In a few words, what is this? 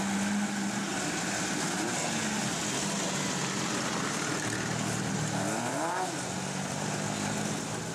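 race car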